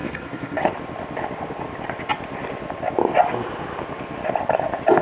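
Handling noise from a car subwoofer being turned in the hands: a few faint, scattered knocks and clicks, the loudest near the end.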